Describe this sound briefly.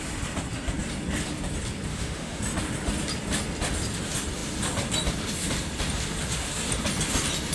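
Long goods train of covered box wagons rolling past close by: a steady rumble of steel wheels on rail with the clickety-clack of wheels over rail joints.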